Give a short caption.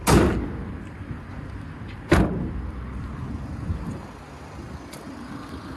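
Rear barn doors of a Peugeot Boxer van being shut.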